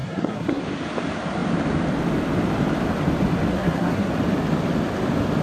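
Waterfall pouring down a rock face into a pool: a steady rush of falling water that gets a little louder about one and a half seconds in.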